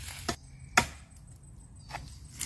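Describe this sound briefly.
Sharp woody knocks.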